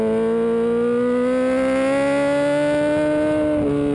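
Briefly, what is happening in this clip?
2005 Yamaha R1's inline-four engine at race pace, heard from an onboard camera on the bike.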